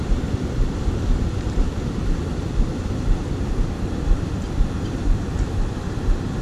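Wind buffeting the camera microphone: a low rumble that swells and dips in irregular gusts.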